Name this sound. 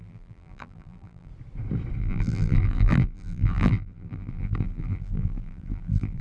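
kayak gear handling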